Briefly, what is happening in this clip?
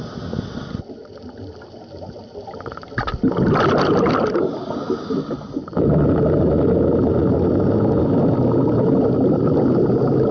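Scuba diver breathing through a regulator, heard underwater.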